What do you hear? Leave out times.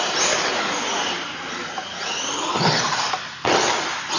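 Electric R/C monster truck's motor whining up and down with the throttle as it is driven hard, with several sharp thumps and clatters as it lands and hits the ramps and floor.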